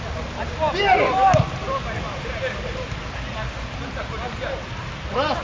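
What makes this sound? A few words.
football match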